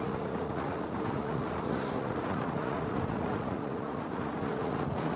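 Motorcycle engine running at cruising speed, heard from the rider's seat with heavy wind noise on the microphone.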